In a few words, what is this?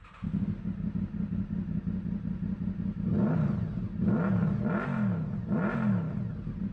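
motorcycle engine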